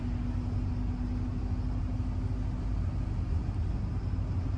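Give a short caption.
Inside a moving Mercedes-Benz O814 / Plaxton Beaver 2 minibus: steady diesel engine drone and road rumble, with a few sharp knocks and rattles.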